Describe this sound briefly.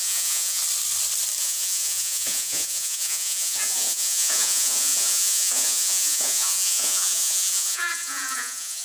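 Garlic and curry leaves sizzling loudly in hot oil in an aluminium kadai.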